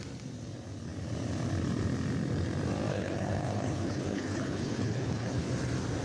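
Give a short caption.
Several minibike racing engines passing in a pack, their engine notes rising and falling over and over as the riders accelerate and brake.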